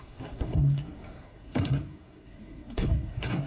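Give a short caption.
A deck of tarot cards being shuffled by hand.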